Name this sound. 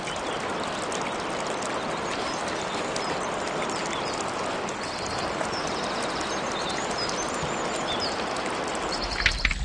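fire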